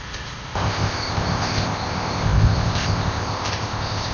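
Steady, high-pitched insect chorus that comes in abruptly under a second in, with a few faint ticks over it.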